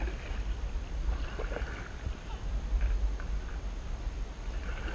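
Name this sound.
kayak paddle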